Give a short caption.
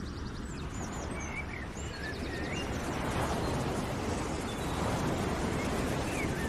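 Background nature ambience.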